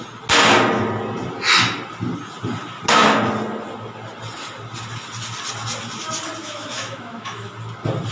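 Two loud clanks, about two and a half seconds apart, each ringing out briefly, with a softer knock between them: a fluted metal tart tin knocked down on a stainless steel worktop while pastry dough is pressed into it.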